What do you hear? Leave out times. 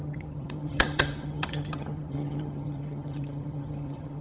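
Workshop room noise with a steady low hum, broken by a few sharp knocks and clinks as a freshly cast iron kettle is taken out of its mold.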